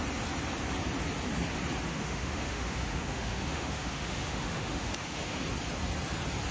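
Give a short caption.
Muddy floodwater rushing past in a torrent, a loud, steady rush of water.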